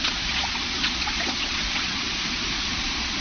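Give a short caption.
Shallow water trickling and running over a low concrete weir and between stones, a steady hiss of flowing water with a few faint clicks.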